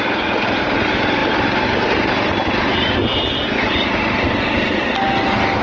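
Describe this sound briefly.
Steady wind and road noise from a moving Hero commuter motorcycle, its engine running underneath as it rides through traffic.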